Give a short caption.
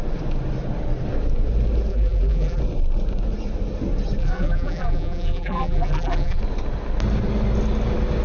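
Tractor-trailer's diesel engine running as the truck drives, with steady road noise, heard from inside the cab.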